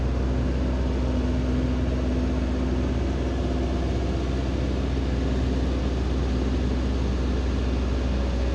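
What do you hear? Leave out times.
Excavator's diesel engine running steadily with a deep hum, its pitch shifting a little as it holds a precast concrete segment on slings.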